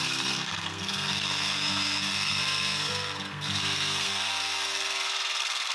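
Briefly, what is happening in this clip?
Gouge cutting a spinning crepe myrtle blank on a wood lathe: a steady hiss of shavings peeling off the wood.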